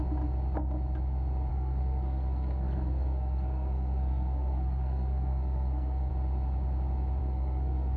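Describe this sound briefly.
Heavy wrecker's engine running steadily with the hydraulics engaged.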